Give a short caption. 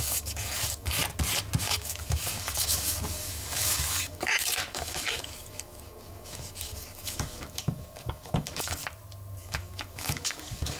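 Close-up paper handling: hands rubbing and pressing paper down onto a journal page, and a sticker peeled off its backing sheet with short rustles and clicks.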